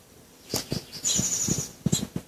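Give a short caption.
A small rodent moving and foraging among sunflower seeds and dry dirt: faint scattered clicks and scratching rustles.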